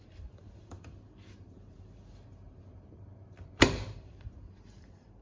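Door hardware on a glazed back door being worked by hand: a few small clicks and rustles, then one sharp, loud clunk about three and a half seconds in as the door is unbolted and opened.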